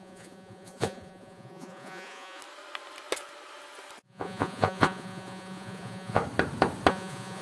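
Knocking on a door, several quick sharp knocks in clusters starting about four and a half seconds in. Before it, a rising tone sweeps up and cuts off abruptly.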